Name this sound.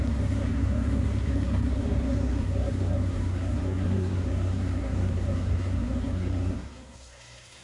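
outboard motor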